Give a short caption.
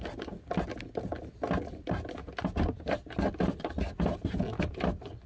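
Hand screwdriver driving a Phillips screw into the plastic spring cartridge of an RV toilet, clicking over and over as it is turned.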